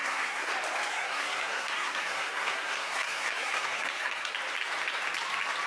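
A small group applauding by hand. The applause is steady, and individual claps stand out more and more from about one and a half seconds in.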